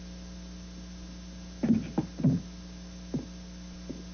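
A steady low hum, with three short thumps close together about two seconds in and two fainter ones later.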